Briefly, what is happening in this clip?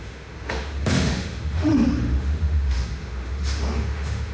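Thuds and slaps of bodies and bare feet on training mats during a close-range karate self-defence drill.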